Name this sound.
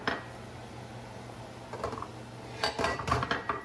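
clinking objects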